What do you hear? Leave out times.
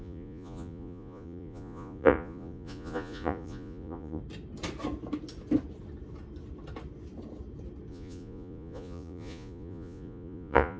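Spice jars and a measuring spoon handled at a kitchen counter: scattered light clinks and taps.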